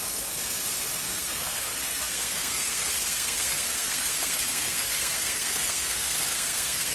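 Sulphur spring water pouring over rock into spa pools, a steady continuous splashing.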